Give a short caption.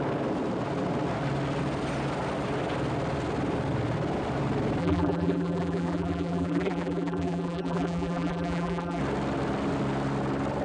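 Helicopter's rotor and engine running steadily overhead at an even, loud level while it holds an underslung load on a long line.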